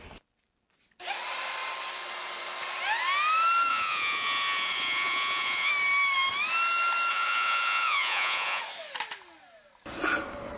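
Table-mounted router with a quarter-inch slot-cutting bit running with a high whine. Its pitch dips and climbs as the board is fed into the bit to cut a groove along its edge, then the motor is switched off and the whine falls away near the end.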